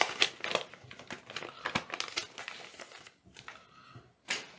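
Paper and plastic packaging crinkling as a folded paper checklist and LEGO Minifigures blind bags are handled: dense crackles at first, thinning out, with one sharper crackle near the end.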